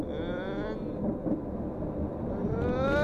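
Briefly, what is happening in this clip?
Rumble of a roller coaster car running along its track with wind on the microphone.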